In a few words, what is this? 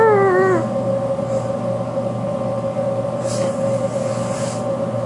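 cat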